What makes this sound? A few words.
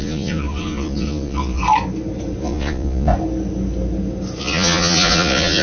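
pouring liquid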